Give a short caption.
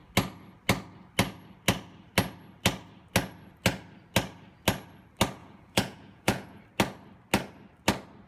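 Hammer striking a steel chisel against a stone wall, chiseling a stone block loose.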